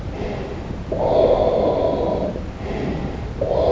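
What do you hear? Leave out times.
A person breathing heavily and rhythmically close to the microphone.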